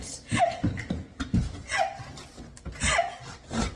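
Cardboard box being handled and its flaps pulled open, with soft knocks, mixed with a woman's short wordless vocal sounds, about three of them falling in pitch.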